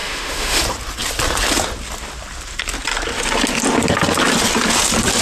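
Heavy mud-filled metal box being dragged up a concrete bank on a magnet-fishing rope, scraping and knocking in irregular bursts that grow busier and louder in the second half.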